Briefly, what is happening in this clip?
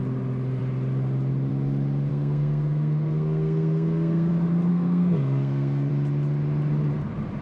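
BMW M4 F82's S55 twin-turbo inline-six with a REMUS exhaust, heard from inside the cabin while accelerating.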